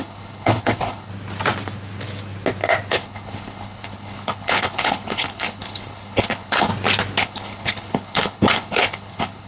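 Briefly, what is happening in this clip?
A large deck of tarot cards being shuffled and handled by hand over a wooden table: irregular crisp snaps and slaps of the card edges.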